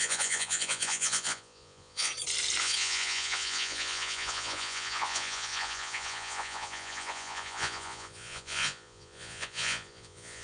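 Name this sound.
cooking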